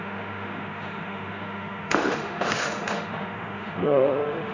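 Metal ladle scraping and knocking in an aluminium cooking pot of broth and vegetables, a few short strokes about two and three seconds in, over a steady faint hiss and low hum.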